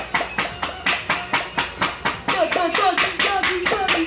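A rapid, even run of sharp hand taps or claps, about five a second, with a child's voice sounding along with them.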